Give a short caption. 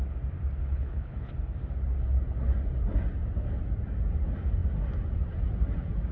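Diesel locomotives working at the head of a freight train, a deep steady engine rumble that grows gradually louder as the units approach and pass overhead on an elevated viaduct.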